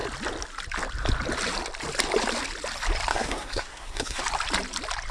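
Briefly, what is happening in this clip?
Water sloshing and splashing against a fishing raft as it moves across choppy lake water, with a heavy low rumble of wind on the microphone.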